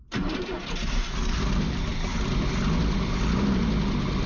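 Long-dormant motorhome's carbureted gasoline engine catching suddenly about a third of a second in and running loudly on fuel poured straight into the carburetor bowls: the engine starts and runs.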